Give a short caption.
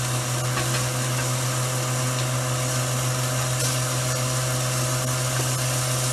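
Raw ground beef sizzling in a hot pan.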